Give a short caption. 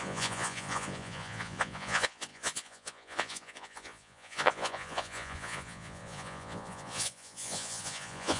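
Car tyre rolling slowly over plastic cups and packs of fruit jelly on asphalt: plastic crackling and clicking as it is crushed, and the jelly being squashed under the tread.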